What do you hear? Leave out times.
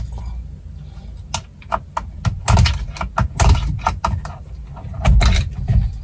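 Irregular plastic clicks and knocks of a flat-blade screwdriver working at the back of a VW Polo steering wheel to push down the spring-loaded clips that hold the driver's airbag.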